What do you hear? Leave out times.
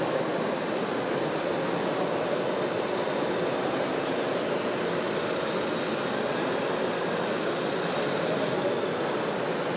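Radio-controlled model vehicles running, a steady mechanical noise of small motors and gearing.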